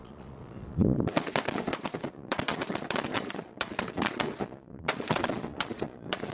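Several military rifles firing together in rapid, uneven volleys of single shots that overlap one another. The shooting starts about a second in and stops shortly before the end.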